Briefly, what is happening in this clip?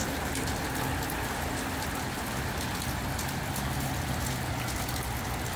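Steady rain falling, with scattered sharp drop ticks over a low, gusting wind rumble.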